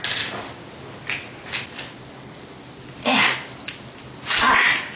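Two loud, short bursts of a person's voice, like explosive sneeze- or cough-type sounds, a little over two and a half seconds in and about four and a half seconds in; the second is louder. A few faint small knocks or rustles come before them.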